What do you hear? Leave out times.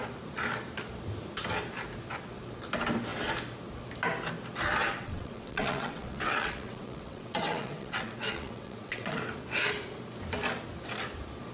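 Utensil stirring and scraping through simmering milk gravy in a cast iron skillet.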